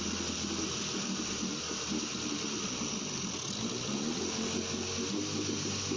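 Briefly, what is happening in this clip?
Suzuki DT9.9 two-cylinder two-stroke outboard motor running in a test barrel.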